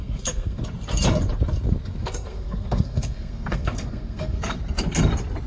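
Steady low rumble of a wooden boat's engine under way, with scattered knocks and clicks on top, the loudest about one and a half seconds in and again near the end.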